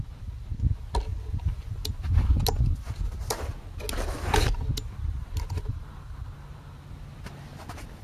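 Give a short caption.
Handling noise from a camera being positioned.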